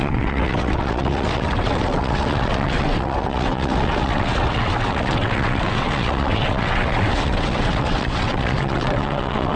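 Sled being towed over a thin layer of snow on a gritty track surface: a steady, loud scraping rumble from the sliding, mixed with wind buffeting the microphone.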